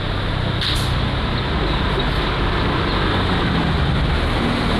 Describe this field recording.
Walking in the streets of the town, Traffic sound, Vendors